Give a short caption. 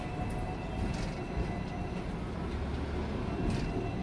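Hong Kong double-decker electric tram running, heard from inside: a steady rumble of steel wheels on the rails with a faint whine.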